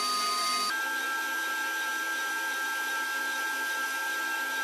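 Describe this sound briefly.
Table saw running at a steady pitch while a wooden blank, turned on a threaded rod in a bearing jig, is shaved round over the blade.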